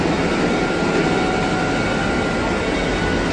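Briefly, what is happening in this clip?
Steady mechanical drone of machinery in a factory hall.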